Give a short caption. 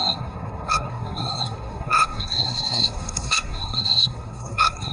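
Bald eagles calling at the nest: a run of short, high, thin chirps and whistles.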